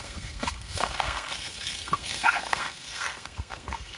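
Coconut husks being torn off on a metal husking spike, with repeated short ripping and knocking sounds. A few brief higher-pitched calls come over it about a second and two and a half seconds in.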